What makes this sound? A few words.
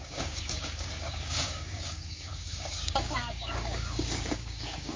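pitchfork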